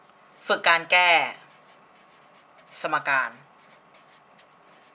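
Handwriting strokes: a run of short, quick scratches that keeps going through the whole stretch. Two brief murmured words break in about half a second in and again about three seconds in.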